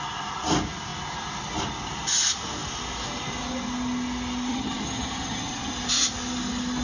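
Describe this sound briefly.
LMS Stanier Black Five, a two-cylinder 4-6-0 steam locomotive, hissing steadily as it stands in steam.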